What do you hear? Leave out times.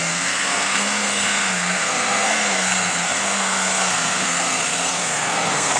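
Heavy super stock pulling tractor's turbocharged diesel engine running flat out under load down the pull track.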